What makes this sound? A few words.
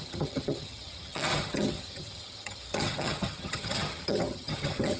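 wood knocking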